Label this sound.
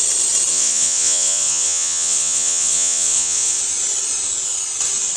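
hiss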